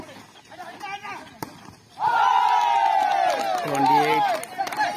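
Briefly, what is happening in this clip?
Volleyball rally on an outdoor dirt court: the ball is struck a few times with sharp slaps.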